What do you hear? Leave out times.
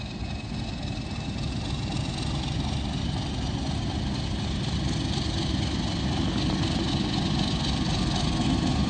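Class 31 diesel locomotive's English Electric V12 engine running as the locomotive moves off and passes with its coaches.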